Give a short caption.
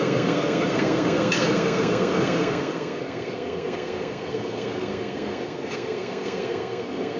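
A gas forge's burners running with a steady roar.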